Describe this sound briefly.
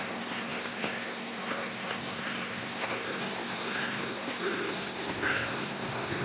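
Steady, high-pitched chorus of insects in the summer woods, holding unchanged throughout, with faint footsteps on the trail underneath.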